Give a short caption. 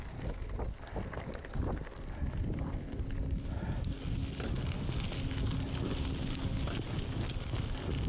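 Wind buffeting the microphone while a mountain bike rolls over a dirt trail, a steady rumble with tyres on loose dirt and many small clicks and rattles from the bike over bumps.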